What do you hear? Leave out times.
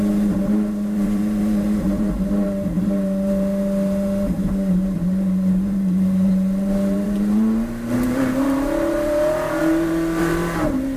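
Ferrari 458 Challenge's 4.5-litre V8, heard from inside the cockpit, running at steady low revs in first gear.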